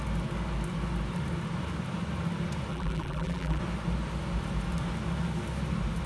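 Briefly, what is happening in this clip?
Julienned vegetable strips frying in oil in a pan: a steady sizzle with a few faint crackles, over a steady low hum.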